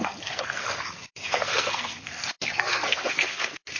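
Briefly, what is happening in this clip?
Shallow, muddy water splashing and sloshing in irregular bursts as hands and legs churn through it while groping for fish.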